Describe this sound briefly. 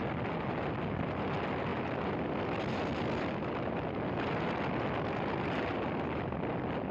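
Steady wind rush and road noise on a camera riding a motorcycle at highway speed, about 85 km/h, with no distinct engine note standing out.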